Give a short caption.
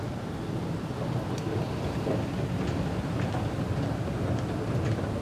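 Steady low rumble inside an underground MRT station.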